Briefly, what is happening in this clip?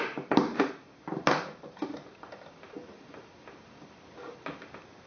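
Punch-down tool snapping as it seats CAT6 cable wires into the insulation-displacement contacts of a keystone jack.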